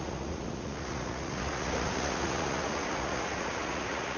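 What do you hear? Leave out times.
Sea surf breaking and washing up a sand and pebble beach, a steady rushing wash that swells and eases as each wave comes in. Wind rumbles on the microphone underneath.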